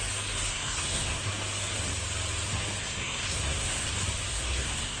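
Sliced mushrooms and carrots sizzling in butter in a frying pan as they are stirred with a silicone spatula. The sizzle is a steady hiss.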